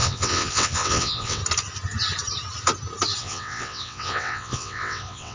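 Gram-flour batter being mixed by hand with a small whisk in a glass bowl: faint, irregular clicks and taps of the whisk against the glass.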